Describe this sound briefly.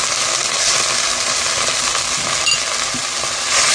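Sliced onions and whole spices sizzling steadily in hot oil in a metal karai, stirred with a metal spatula that scrapes against the pan a few times.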